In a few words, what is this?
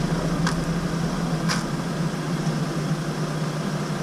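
vehicle engine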